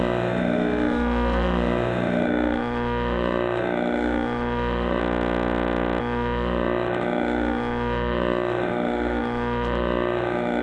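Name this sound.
electrical buzz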